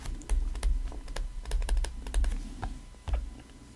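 Stylus tapping and clicking against a tablet screen while handwriting, an irregular run of small clicks several times a second.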